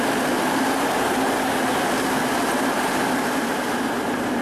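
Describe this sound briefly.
Steady running noise of a passenger train, an even noise with a faint low hum and no clear rhythm.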